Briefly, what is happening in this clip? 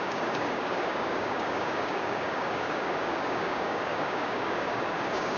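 Steady rush of river water flowing past rocks in the shallows, even and unchanging.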